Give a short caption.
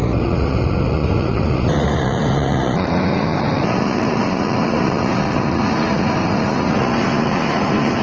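Motorcycle engine running steadily at road speed over a haze of rushing noise, its pitch climbing slowly as it speeds up.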